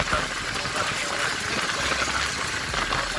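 Steady rush of wind and road noise on a moving motorcycle, its engine running underneath.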